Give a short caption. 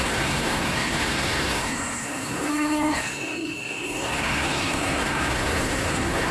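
Homemade CNC router's spindle running with a steady whine.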